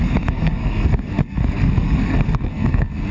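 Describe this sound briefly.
Jet ski running flat out over open water, with loud gusting wind and spray buffeting the microphone.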